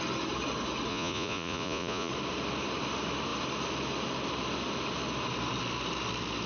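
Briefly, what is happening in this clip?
Diesel tractor engines, a Farmtrac among them, running steadily under load while towing a heavily loaded trailer.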